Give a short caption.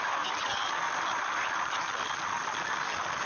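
Loud, dense, noisy jumble of many overlapping video soundtracks, with a steady high-pitched whine over it.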